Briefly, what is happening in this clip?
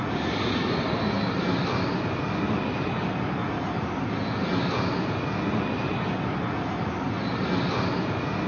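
Steady ambient rumble and hum of an underground railway station platform, even in level throughout, with no train arriving or departing.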